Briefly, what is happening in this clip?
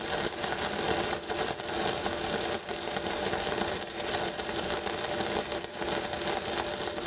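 Stick-welding arc from a JASIC Novoarc 200K inverter welder burning a 4 mm electrode: a steady crackling sizzle that starts right away and holds without breaking. The arc's quick, sure start is the welder's hot-start function at work.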